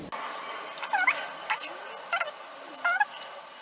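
Four short, squeaky animal calls, each one sweeping up and down in pitch, spaced roughly every two-thirds of a second, over a faint hiss.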